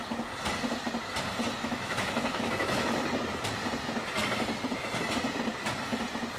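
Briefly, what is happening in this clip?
Container freight train carrying 31-foot containers rushing past close by, its wheels clattering over rail joints, with a level-crossing warning bell ringing.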